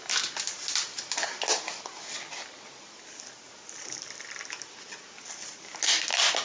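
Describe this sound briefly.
Thin clear plastic protective film crinkling and crackling as it is peeled off and handled on a new phone's back. It comes in two spells of sharp crackles with a quieter stretch between.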